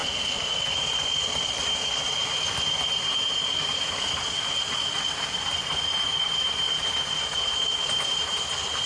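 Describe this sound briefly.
Model train running along the layout's track, its wheels rolling over the rails.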